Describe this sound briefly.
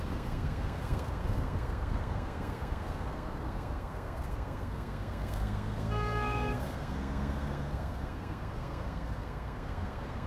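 Steady city traffic noise with a low rumble, heard from a moving bicycle.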